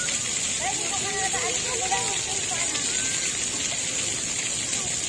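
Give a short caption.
Splash pad water jets spraying steadily, a continuous hiss of falling water, with children's voices faint in the background.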